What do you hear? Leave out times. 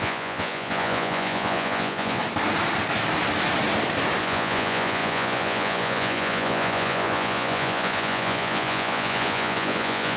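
Indigo 10000 wala firecracker garland bursting: thousands of small crackers going off so fast that the bangs merge into one loud, dense, continuous crackle.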